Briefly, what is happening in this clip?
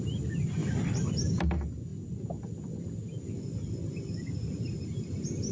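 Birds chirping in short scattered calls over a steady low rumble.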